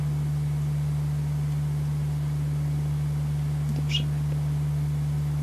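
A steady low hum, with one brief high squeak about three and a half seconds in.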